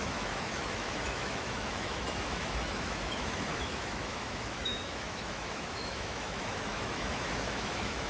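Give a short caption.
Waterfall cascading over rocks: a steady, even rush of falling water.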